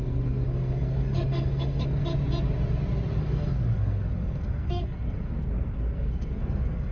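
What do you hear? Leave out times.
Car driving on a road, with steady engine and road rumble heard from inside the moving vehicle.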